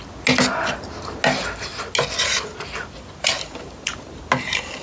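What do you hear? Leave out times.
Eating utensils clicking and scraping against a bowl as ramen noodles are stirred and picked up, in irregular light knocks with a few longer scrapes.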